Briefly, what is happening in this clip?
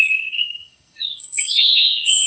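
Birds calling and chirping, with runs of short high chirps and longer, lower calls coming in bursts with brief gaps.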